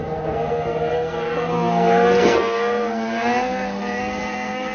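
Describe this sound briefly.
Suzuki GSX-R750's inline-four engine revving hard while the bike is held up on its back wheel in a wheelie.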